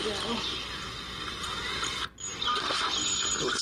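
Indistinct voices over outdoor background noise, broken by a sudden silent gap about two seconds in.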